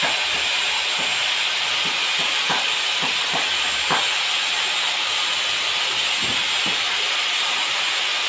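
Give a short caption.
A steady hiss, with scattered light knocks and clicks.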